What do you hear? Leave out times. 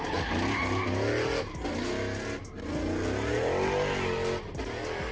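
Pickup truck engine revving up and down again and again while the truck spins donuts, its rear tyres spinning and skidding on the pavement.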